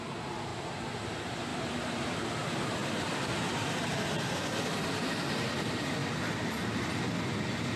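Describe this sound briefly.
Freight train passing, hauled by a Siemens Vectron electric locomotive.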